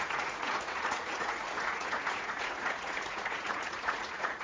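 Audience applauding, the dense clapping thinning a little near the end.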